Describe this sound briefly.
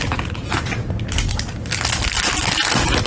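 Shiny foil wrappers of Panini Recon basketball card packs being torn open and crinkled by hand.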